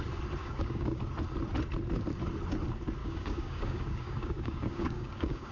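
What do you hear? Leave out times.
Wind buffeting the camera microphone over the rumble and rattling of a mountain bike riding a rough trail, with many small knocks throughout.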